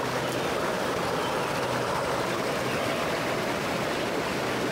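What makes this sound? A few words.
stream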